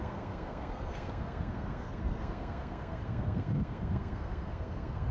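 Steady road traffic noise: a low rumble of passing cars.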